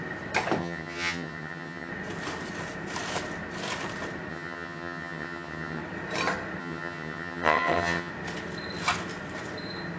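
Kitchen handling sounds: several sharp clicks and clatters, with a short metallic ring about two-thirds through, from a knife and a metal roasting tray while beetroot is unwrapped from foil. A steady high-pitched hum runs underneath.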